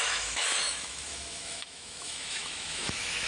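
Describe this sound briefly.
Workshop noise: a few sharp knocks.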